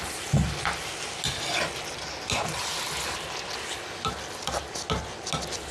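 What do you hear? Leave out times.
Tagliatelle, chicken and vegetables sizzling steadily in a wok while being stirred with a plastic spatula.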